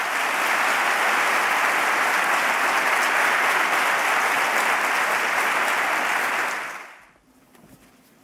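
Audience applause, steady for about seven seconds and then dying away, leaving quiet with a couple of faint knocks near the end.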